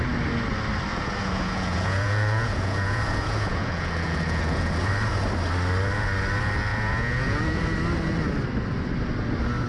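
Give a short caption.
Rotax Max 125cc two-stroke kart engine heard onboard, its pitch rising under acceleration and falling off as the driver lifts for corners, again and again through the lap.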